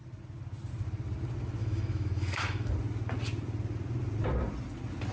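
A workshop machine motor hums steadily with a fine rapid pulse, fading in at the start. A few knocks and a heavier thud near the end come from a large log being carried and handled.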